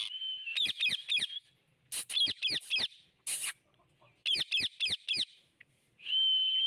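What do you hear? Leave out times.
Indian ringneck parrot giving repeated shrill calls in short bursts: some are held whistles that bend in pitch, others are rapid trilling screeches. Sharp clicks come between them.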